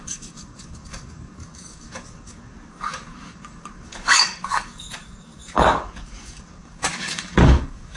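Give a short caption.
Metal engine parts being handled and set down on a workbench: scattered sharp knocks and clicks, first from a motorcycle carburetor and later from the RZ350's two-stroke cylinders and a piston.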